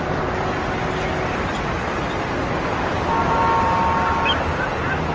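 Steady city street noise, a constant rumble and hiss of traffic and movement. About three seconds in, a honking tone of several steady pitches sounds for about a second, followed by a few short chirping glides.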